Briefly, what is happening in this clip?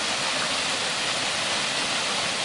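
Waterfall rushing in a steady, dense hiss of falling water.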